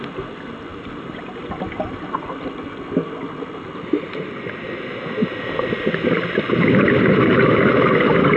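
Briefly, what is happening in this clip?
Scuba diver's exhaled bubbles rushing from the regulator, heard underwater.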